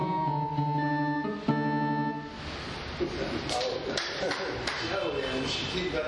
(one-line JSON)
{"title": "Orgue électrique au marché de Bab el-Louk", "date": "2010-02-10 11:56:00", "description": "Monsieur Youssef, accordeur de piano dont la boutique est située au premier étage du marché de Bab el-Louk au Caire essaie pour nous son orgue électrique.", "latitude": "30.04", "longitude": "31.24", "altitude": "28", "timezone": "Africa/Cairo"}